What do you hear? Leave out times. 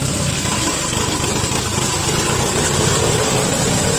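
Gasoline engine of a tracked remote-control lawn mower running steadily while it mows.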